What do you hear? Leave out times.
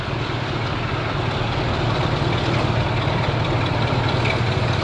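Heritage diesel locomotive hauling a train past.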